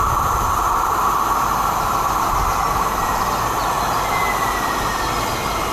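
T4 tram-train (Siemens Avanto) approaching along the line from a distance: a steady hum and rail noise, with a faint thin whine sliding slightly down about four seconds in.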